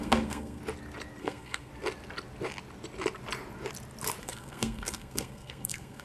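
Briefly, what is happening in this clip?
Close-up eating sounds from a Cajun seafood boil: crab shell crackling and meat being pulled apart by hand, mixed with chewing. There are many short, irregular clicks and crunches throughout.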